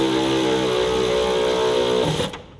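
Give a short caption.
A handheld power tool's motor running in long stretches with a brief break.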